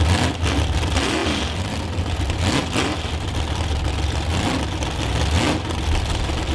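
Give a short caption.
A car engine idling steadily, with a few sharp knocks scattered through it.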